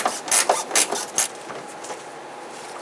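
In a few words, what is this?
ratchet wrench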